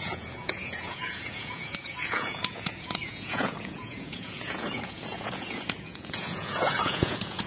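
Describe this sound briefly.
Spatula stirring jujubes in bubbling syrup in a metal karai, scraping and clinking against the pan over a steady sizzle.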